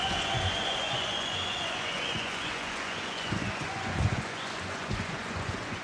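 Prison inmate audience applauding, the clapping easing slightly toward the end.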